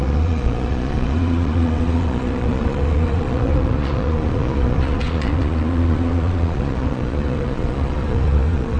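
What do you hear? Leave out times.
Ship's diesel machinery droning steadily.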